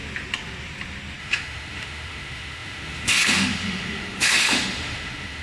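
Pneumatic up/down cylinder of the cap-locking (crimping) station on a vial filling and crimping machine, actuated twice, each stroke giving a short hiss of air. Two faint clicks come first.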